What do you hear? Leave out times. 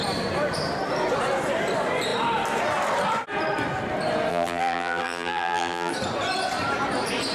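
Basketball game sound in a gym: crowd chatter and voices echoing in the hall, with the ball bouncing on the hardwood court.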